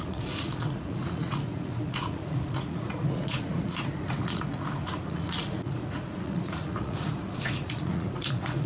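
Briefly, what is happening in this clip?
Close-miked eating sounds: fingers mixing and squishing rice with mashed bhorta on a stainless steel plate, with many short wet clicks of chewing and biting scattered throughout. A steady low hum sits underneath.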